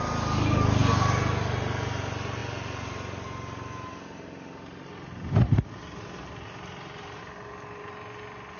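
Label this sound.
vehicle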